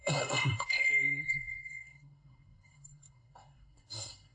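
A man coughs sharply, then a single clink rings out with a clear bright tone that fades away over about a second.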